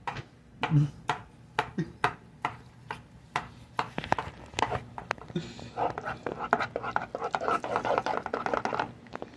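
A potato masher knocking and scraping in a cooking pot as potatoes are mashed by hand: a run of irregular sharp knocks, with a denser stretch of scraping and squashing in the second half.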